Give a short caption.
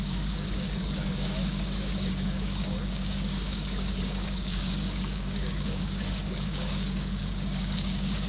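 Bass boat's outboard motor running steadily at low speed, a constant low drone.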